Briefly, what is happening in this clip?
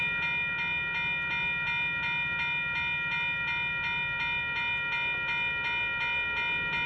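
A FrontRunner commuter train's MPI MP36PH-3C diesel locomotive passes with a low engine rumble, over the ringing of a grade-crossing bell.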